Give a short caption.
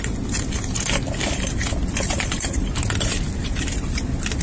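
Raccoons chewing and crunching dry kibble, faint, with irregular small clicks and crackles as they eat and paw at the food in metal bowls.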